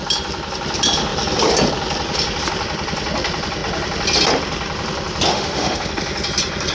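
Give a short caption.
An engine running steadily.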